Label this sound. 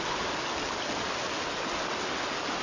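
stream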